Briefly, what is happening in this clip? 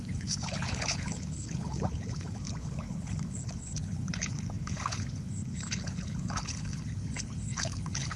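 A metal bar being jabbed into wet mud and shallow water, making scattered splashes and knocks over a steady low rumble.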